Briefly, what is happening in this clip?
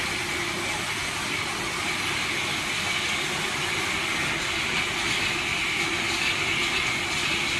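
Rotary bottle-filling machine running, giving a steady hissing, whirring mechanical noise as water bottles are filled.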